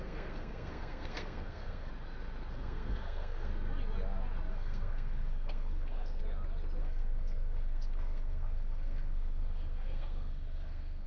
South Xizang Road Station, Shanghai - Walking in the subway station
Walking in the subway station, From the station entrance, Via escalators, After walking in the hall, Toward the platform, Voice message broadcasting station, Binaural recording, Zoom H6+ Soundman OKM II